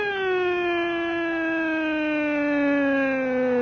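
A football commentator's long drawn-out shout of 'Gol!', one held note for about four seconds, slowly falling in pitch.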